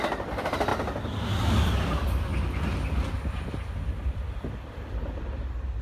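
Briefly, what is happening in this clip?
Amtrak Pacific Surfliner passenger train going through the station.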